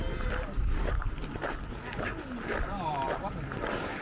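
Footsteps on a gravel path, a series of short crunches about every half second, with faint chatter from other people walking nearby.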